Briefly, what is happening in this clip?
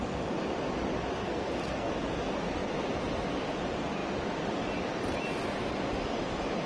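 Steady rushing outdoor noise: wind buffeting the microphone, with the rush of the river's water beneath it.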